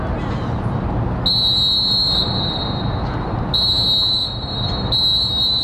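A shrill whistle blown in three long, steady blasts, each under a second and a little apart, over a constant low background murmur.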